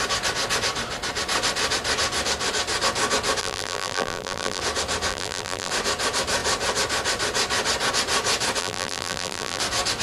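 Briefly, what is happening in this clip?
Hand sanding of a plastic scale model's saucer edge with coarse sandpaper: rapid, steady back-and-forth scratching strokes, working down a hard seam line left by glue.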